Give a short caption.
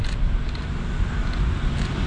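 Diesel railbus passing close by.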